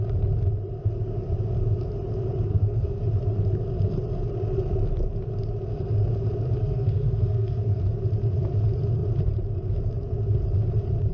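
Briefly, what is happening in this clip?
Steady low rumble of wind buffeting a GoPro's microphone and gravel-bike tyres rolling over a dirt road.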